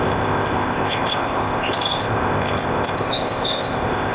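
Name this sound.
songbird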